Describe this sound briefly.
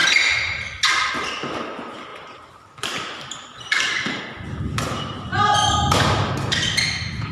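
Badminton rackets striking a shuttlecock back and forth in a doubles rally.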